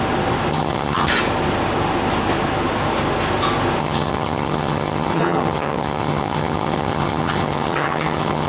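Two short clattering knocks, about five and seven and a half seconds in, over a steady hum.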